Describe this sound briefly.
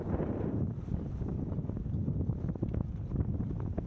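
Wind buffeting a Garmin Virb 360 camera's microphone during a ski descent, a continuous rushing noise that swells and eases, mixed with skis hissing and scraping over the snow.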